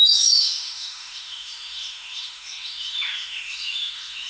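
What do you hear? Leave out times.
Several birds chirping and whistling in woodland, a steady chorus of short high calls.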